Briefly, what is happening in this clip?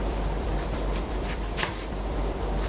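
Knife cutting an orange into wedges on a plastic cutting board.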